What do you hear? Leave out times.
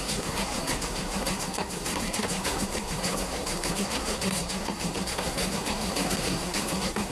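Steam locomotive's wheels rolling along the rails, with a steady running noise and low hum.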